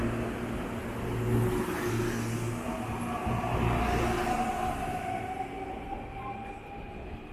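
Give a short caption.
Electric commuter train (CPTM Line 8-Diamante EMU) pulling out of the station.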